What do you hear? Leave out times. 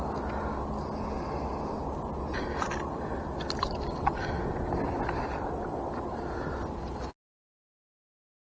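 Close handling noise as a small spotted sea trout is held and unhooked beside the boat: wet squishing, small splashes and scrapes over a steady low rumble.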